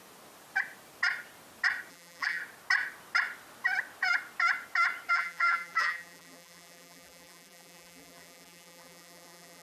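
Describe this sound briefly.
Wild turkey calling.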